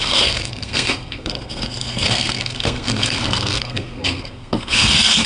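Clear plastic packaging being handled and crumpled, with sharp crackles throughout and a louder rustle near the end.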